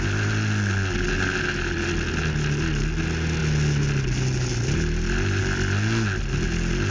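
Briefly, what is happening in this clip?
Dirt bike engine heard from on board while riding a trail, its pitch rising and falling as the throttle is opened and closed.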